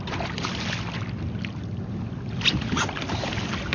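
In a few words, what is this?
fish splashing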